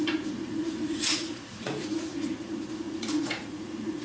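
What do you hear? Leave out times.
Scissors snipping back terrarium plants: irregular sharp snips and clicks, a few much louder than the rest, over a steady low hum.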